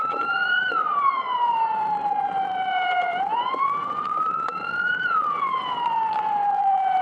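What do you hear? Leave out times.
Fire-service emergency-vehicle siren in slow wail mode.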